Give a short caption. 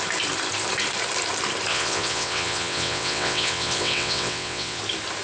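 Batter-coated cauliflower florets deep-frying in hot oil in a stainless steel pan: a steady sizzle and crackle that builds as more pieces go in.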